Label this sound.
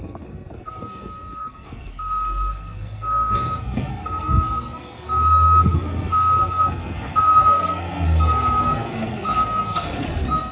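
garbage truck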